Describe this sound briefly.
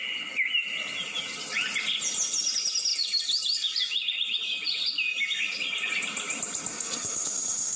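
A chorus of many birds singing and chirping at once: overlapping high chirps and falling trills with no break.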